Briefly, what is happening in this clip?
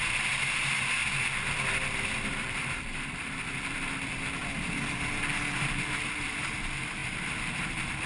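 Porsche 911 Carrera S flat-six at speed, heard from a camera on the car's front lid over a steady rush of wind and road noise.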